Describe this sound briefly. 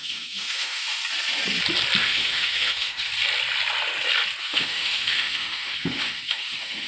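Water from a garden hose spraying and splattering onto the mud-caked tracks, undercarriage and boom of an XCMG XE80C mini excavator, a steady hiss of spray.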